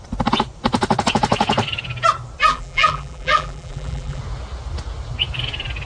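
Poultry calling: a fast rattling run of about a second and a half, then four short squawks in quick succession, and one fainter call a few seconds later.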